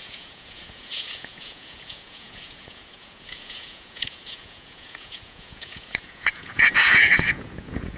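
Footsteps and scuffs on rocky, gravelly ground, faint and scattered at first, then a loud crunching scrape about six and a half seconds in, followed by further light steps.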